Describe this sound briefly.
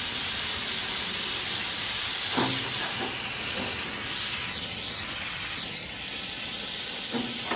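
Propane-oxygen heating torch hissing steadily on a radiator's soldered seam, with scattered clicks of a pry tool on the sheet metal.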